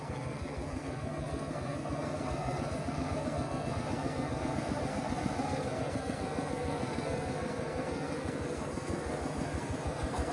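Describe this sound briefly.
The engine fitted to a converted Iseki tractor runs steadily as the vehicle drives along, an even rapid chug.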